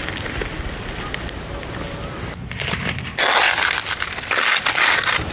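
Charred aluminium foil crinkling as a foil packet is peeled open by hand, in a run of bursts starting about three seconds in, loudest a second later.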